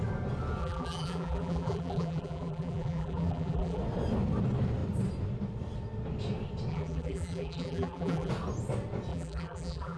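Interior running noise of a Kawasaki Heavy Industries C151 train car (GTO-VVVF traction): the motor's stepped whine fades out just at the start, leaving a loud steady wheel-on-rail rumble with scattered rail clicks. The rumble peaks about halfway through.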